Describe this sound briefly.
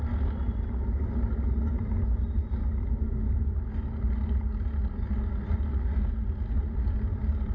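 Steady engine drone with a heavy low rumble, holding an even pitch without revving.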